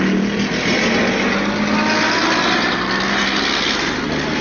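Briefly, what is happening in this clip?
A motor vehicle engine passes on a street.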